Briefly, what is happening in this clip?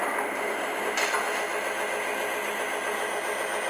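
MTH model diesel locomotive's Proto-Sound system playing a steady diesel engine sound through its onboard speaker.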